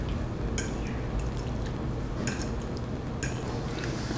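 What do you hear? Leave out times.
A fork clicking and scraping now and then on a plate while spaghetti is gathered up, with soft wet chewing sounds. A steady low hum runs underneath.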